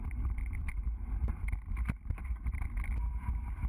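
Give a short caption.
Wind rumbling loudly on the microphone of a camera mounted on a mountain bike riding a dirt and gravel track, with many small clicks and rattles as the bike jolts over the bumps.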